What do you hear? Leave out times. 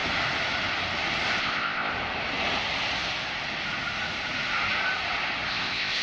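Large crude-oil fire from derailed tank cars burning with a steady, loud rushing noise.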